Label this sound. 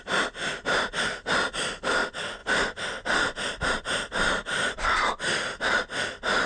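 breathing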